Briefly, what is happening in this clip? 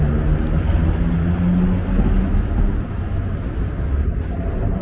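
City street traffic: motor vehicles passing with engine and tyre noise.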